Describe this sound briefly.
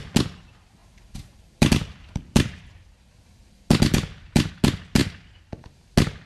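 Fireworks: a string of sharp bangs from aerial shells bursting.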